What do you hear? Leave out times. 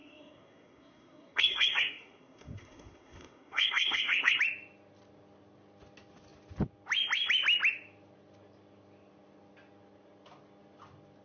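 Female Asian fairy-bluebird (cucak biru) calling: four bursts of sharp notes, each a quick run of five or six notes that drop in pitch, over a steady low hum.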